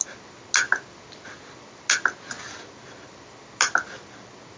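Mouse-button clicks, each a quick press-and-release pair, four or five times a second or so apart, against near silence.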